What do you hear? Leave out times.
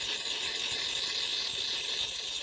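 Vaporella steam cleaner jetting steam over a car engine bay to rinse off degreaser.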